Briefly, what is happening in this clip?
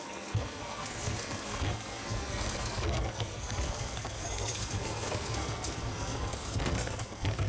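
Outdoor street and shopping-arcade ambience heard while walking.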